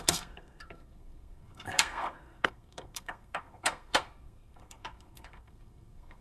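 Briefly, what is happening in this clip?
Hand ratchet on a socket extension clicking, with metal tools and parts clinking, in irregular bunches with short pauses, as the upper mount of a new Bilstein shock absorber is tightened.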